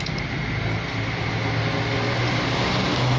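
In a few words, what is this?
background noise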